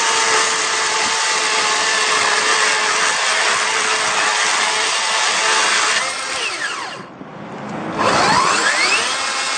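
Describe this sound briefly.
Greenworks Pro 60V 18-inch brushless battery chainsaw cutting through a pressure-treated 6x6 post, a steady electric motor whine under load.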